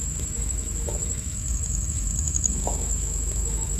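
Crickets chirping steadily as a continuous high-pitched night trill, over a faint low hum, with two or three soft taps.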